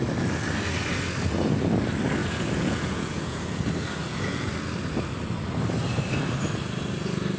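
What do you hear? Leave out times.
Street traffic heard from a vehicle riding along in it: motorcycles and cars running past and ahead, a continuous low rumble with no break.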